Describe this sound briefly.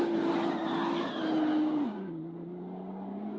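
Nissan GT-R's twin-turbo V6 launching at full throttle.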